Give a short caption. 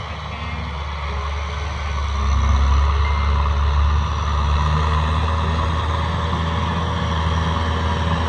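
Kubota M6040 tractor's diesel engine running steadily under load while pulling a rotary tiller through dry soil.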